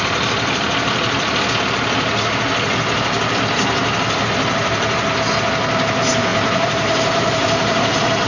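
Concrete mixer truck's diesel engine running steadily, a dense even mechanical noise. A thin steady whine joins it about halfway through and lasts almost to the end.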